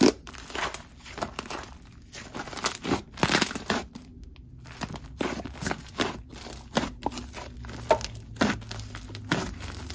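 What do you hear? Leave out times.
Hands squeezing, pressing and stretching a mixed juice slime (icy slime blended with clear slime), giving irregular sharp pops and sticky crackles as air pockets burst.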